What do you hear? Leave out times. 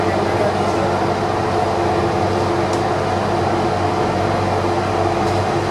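Rome Metro Line C train running at speed, heard from inside at the front of the car.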